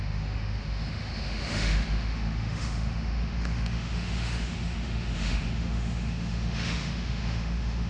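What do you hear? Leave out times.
Engine and road noise heard from inside a moving vehicle: a steady low rumble.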